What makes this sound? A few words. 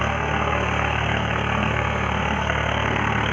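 model tractor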